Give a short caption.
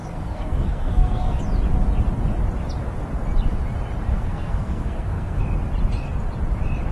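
Outdoor ambience of small birds chirping and trilling.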